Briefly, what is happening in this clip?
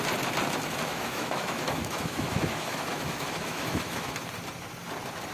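Steady rain falling on wet pavement and puddles.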